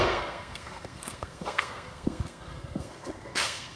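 A pickup truck door shut with a solid thud, its echo dying away in the first half second, then faint footsteps on a hard showroom floor with a brief soft rustle near the end.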